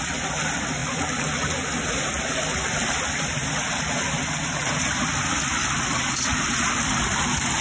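Water gushing out of concrete outlets into a channel, churning into foam: a steady rushing noise that holds evenly throughout.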